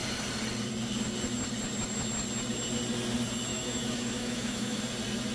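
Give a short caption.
Bandsaw running and cutting through a thick wooden block: a steady whine with a high ringing tone over the sound of the blade in the wood.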